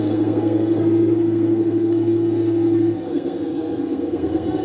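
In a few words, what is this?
RC tank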